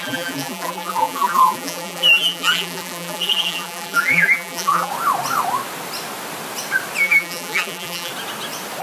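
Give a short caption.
Pied butcherbird singing: a string of short, clear fluting whistles, some gliding up or down in pitch, scattered all through with brief gaps, over the steady hiss of light rain.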